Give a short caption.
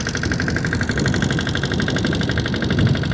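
Small fishing boat's engine running steadily under way, a rapid even chugging.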